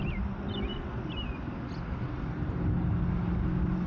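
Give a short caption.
Business jet at full takeoff power, a steady low rumble heard across the airfield as it rolls and lifts off.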